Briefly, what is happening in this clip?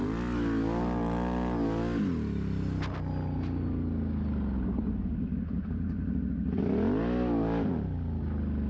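Can-Am Renegade ATV's V-twin engine under way, revved up and eased off in several bursts of throttle, its pitch climbing and falling back each time.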